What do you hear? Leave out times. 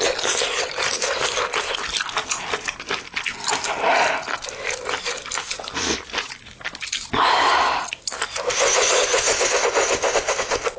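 Close-miked eating of spicy malatang with coriander: noodles and broth slurped in several long draws, with wet chewing and many quick mouth clicks between them.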